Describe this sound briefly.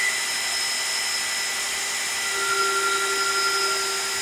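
Vevor magnetic drill running an annular cutter through a steel truck frame rail, its motor giving a steady whine. The pitch sags and recovers a few times as the cutter bites under load.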